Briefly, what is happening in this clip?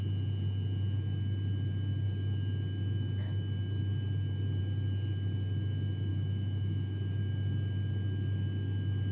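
Aircraft cabin noise in flight: a loud, steady low drone of the engines with a thin, constant high whine above it.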